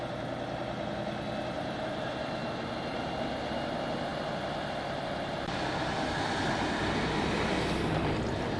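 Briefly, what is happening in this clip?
Heavy truck engines running with a steady drone.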